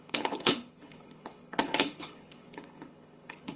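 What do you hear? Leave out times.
Cordless drill-driver backing out four screws from the spotlight's plastic housing.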